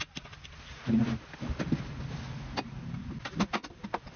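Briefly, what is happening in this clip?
Scattered clicks and light metal knocks of a fog-light bracket being test-fitted by hand at the front of a motorcycle.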